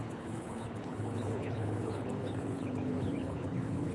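Road traffic: car engines running and tyres on pavement as vehicles drive over a railroad crossing, a steady rumble that grows slightly louder.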